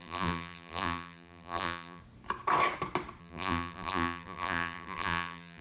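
Kitchen knife slicing a cucumber on a plastic cutting board. Each cut through the cucumber ends in a sharp knock on the board, about eight cuts at an uneven pace of roughly one every half to three-quarters of a second.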